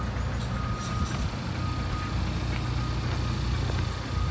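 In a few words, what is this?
reversing alarm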